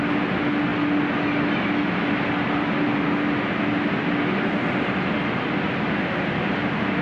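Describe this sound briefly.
Metro train running along a station platform.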